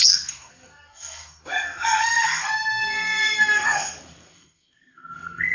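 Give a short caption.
Caged minivet singing.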